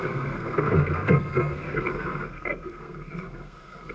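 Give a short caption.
Water rushing and slapping along the hull of a one-person outrigger canoe moving through wind chop, rising and falling irregularly, with a few sharp knocks and splashes and bouts of low wind rumble on the microphone.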